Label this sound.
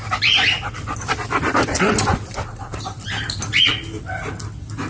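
dog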